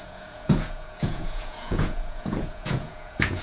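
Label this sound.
footsteps and handling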